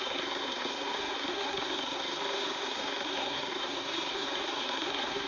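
Steady mechanical hum made of several held tones, with a faint regular throb a few times a second, like an idling engine.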